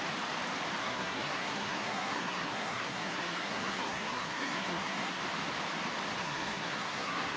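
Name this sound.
river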